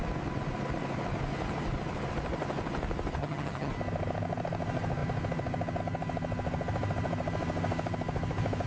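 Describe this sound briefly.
Helicopter running with a steady whine and rotor noise.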